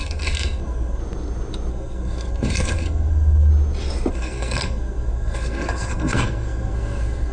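Filleting knife slicing and scraping along a tuna carcass on a plastic cutting board: a handful of short scrapes, with a sharper knock about six seconds in, over a low steady hum.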